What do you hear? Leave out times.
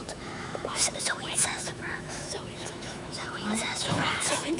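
Several children whispering to each other, conferring quietly over a quiz answer.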